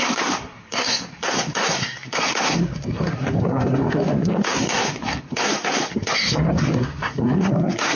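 Competition handgun firing fast strings of shots in quick succession, with a couple of brief breaks between strings.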